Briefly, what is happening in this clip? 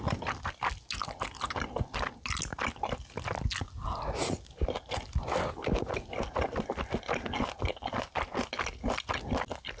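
Close-miked chewing of a mouthful of tteokguk, chewy rice cake slices and meat dumpling in broth, as many quick, wet mouth clicks.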